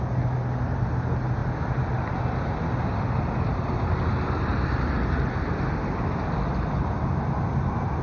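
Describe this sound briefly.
Car engine running steadily with a low hum, heard close to the microphone over parking-lot background noise.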